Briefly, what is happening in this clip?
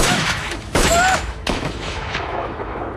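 War-film gunfire.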